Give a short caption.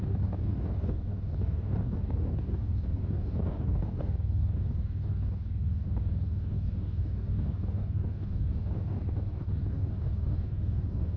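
Large cruiser motorcycle's engine running steadily at cruising speed, a constant low hum, with wind noise over the microphone.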